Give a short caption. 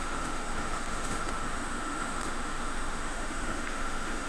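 Steady hiss of workbench background noise, with a faint high whine and a few light clicks.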